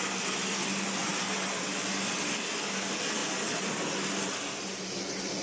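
Plaster spraying machine's hose nozzle spraying lime base plaster onto a brick wall: a steady hiss of spray and compressed air with a low steady hum underneath.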